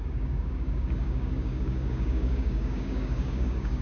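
A vehicle engine running steadily at idle: a low, even rumble.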